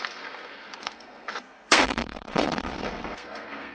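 Gunfire and blasts in urban combat: sharp cracks, with the loudest blast about two seconds in followed by a deep rumble that lasts about a second and a half, and another crack just after.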